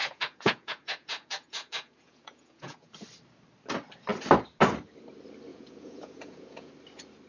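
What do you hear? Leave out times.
A mallet knocking a wooden chair leg down into its joint in a Parsons chair frame.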